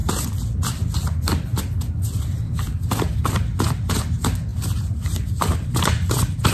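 A deck of oracle cards being shuffled by hand: quick, irregular flicks and slaps of the cards, over a low steady hum.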